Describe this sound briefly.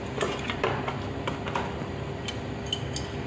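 Scattered light metallic clinks and taps from hands fitting a molecular filter-drier into the copper refrigeration lines of an ice maker.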